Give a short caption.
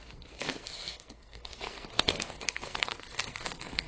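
A plastic snack bag crinkling as it is shaken, with crunchy pork rinds tumbling out onto a paper plate, making a busy run of crackles and light clatters.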